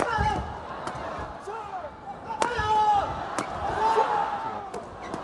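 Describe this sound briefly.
Badminton rally: a series of sharp racket hits on the shuttlecock at an irregular pace.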